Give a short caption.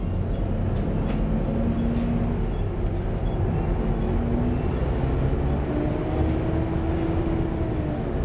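Volvo B7TL double-decker bus under way, heard inside on the upper deck: engine and drivetrain running with a low rumble and a whine that climbs in pitch several times and drops back.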